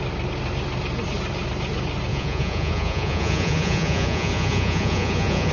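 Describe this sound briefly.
Diesel engine of a Tadano rough-terrain crane running steadily as the crane sits on a lowbed trailer's ramp.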